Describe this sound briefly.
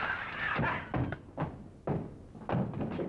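A rapid, irregular string of thuds and knocks with bursts of shouting voices between them, as in a staged fistfight.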